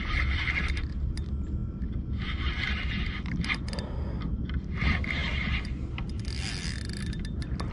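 Spinning reel being cranked, its gears and bail whirring as line winds in, in several runs of about a second with short pauses between them.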